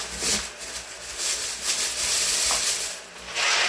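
Soft rustling and handling noise as groceries and plastic shopping bags are moved about, with a louder rustle near the end.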